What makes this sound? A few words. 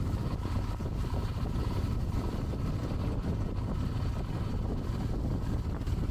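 motorcycle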